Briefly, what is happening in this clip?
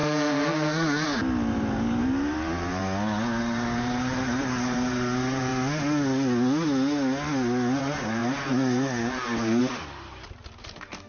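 Enduro dirt bike engine revving hard under load, its pitch rising and falling unevenly with the throttle.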